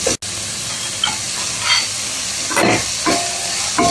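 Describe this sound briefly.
Chopped vegetables sizzling in oil in a kadai, stirred with a wooden spatula that scrapes across the pan in short strokes.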